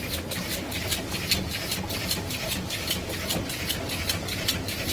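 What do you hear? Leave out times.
Homemade two-cylinder steam engine, with cylinders built from bike shock absorbers, running steadily with a rapid, even ticking beat over a low hum.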